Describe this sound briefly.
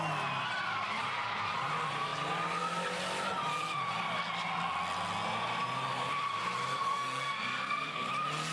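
Tuned Chevrolet Chevette engines revving hard, rising and falling, while the rear tyres squeal and screech without a break as the car slides and spins its wheels in a burnout.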